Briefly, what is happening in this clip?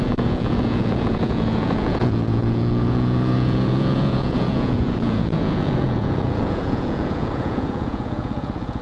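Motorcycle engine running at high speed over heavy wind rush.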